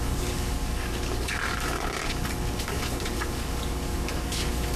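Pages of a hardcover picture book being handled and turned, with a papery rustle about one and a half to two seconds in and a few light clicks, over a steady low hum.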